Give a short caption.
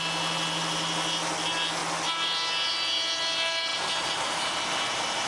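A 5-axis CNC router spindle milling a wooden workpiece: a steady whine from the spindle over the hiss of the bit cutting wood.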